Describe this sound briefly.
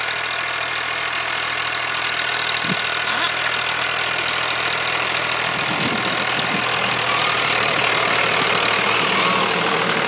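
Diesel tractor engine running steadily as it pulls a cultivator through ploughed soil, growing louder as it draws near.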